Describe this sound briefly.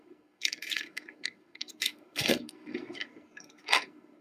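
Die-cast toy cars clicking and rattling as they are handled and set down on a hard tabletop, with a few sharper knocks.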